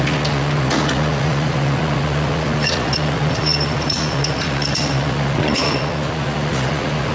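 Metal clinks and knocks as a Subaru EJ253 cylinder head is lifted off the block and loose metal parts are handled. There is a knock about a second in, a run of bright ringing clinks in the middle, and a heavier thump near the end, over a steady low hum.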